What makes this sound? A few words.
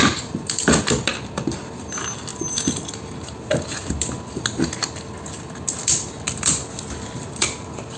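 hammer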